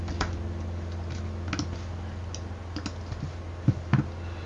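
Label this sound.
computer clicks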